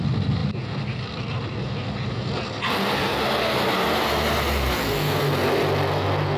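Top Fuel dragsters' supercharged, nitromethane-burning V8 engines on a run: a loud rumble, then about three seconds in a sudden jump to a much louder, harsher sound as the cars pass, easing off near the end.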